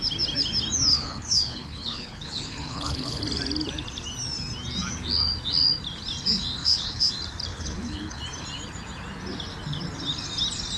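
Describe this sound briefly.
Several caged songbirds singing together, a continuous run of rapid, overlapping high twittering and chirps.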